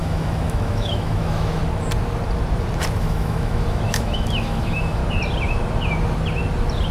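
Steady low rumble of road traffic, with small birds giving short downward-slurred chirps every second or so and a quick run of chirps about halfway through. A few sharp clicks stand out.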